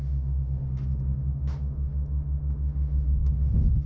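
Steady low rumble with a constant hum: the Deutz-Fahr 8280 tractor's six-cylinder diesel engine idling.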